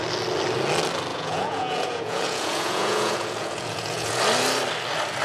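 Demolition derby pickup trucks' engines running hard at high throttle, several revving up in rising surges.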